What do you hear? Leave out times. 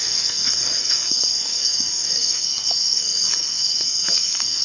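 Steady chorus of night insects, a continuous high-pitched trilling that never lets up.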